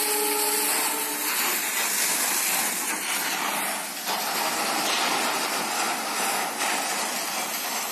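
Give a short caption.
Firefighting hose jet spraying water onto a burning warehouse roof: a loud, steady rushing hiss.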